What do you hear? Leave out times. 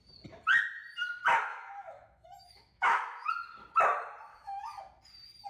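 A dog barking in about five loud, sharp, high barks.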